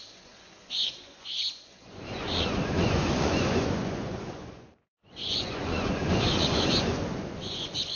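Ocean surf with birds chirping over it: a wave swells in and fades, the sound cuts out for a moment about four and a half seconds in, then the surf and chirping pick up again.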